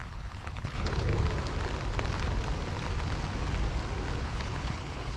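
Rain pattering on a tent's flysheet, many small drop ticks over a steady low rumble of wind.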